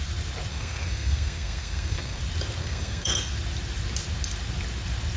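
Slices of tofu frying in oil in a nonstick frying pan: a soft, steady sizzle with a few sharper pops, the strongest about two and a half seconds in, over a low hum.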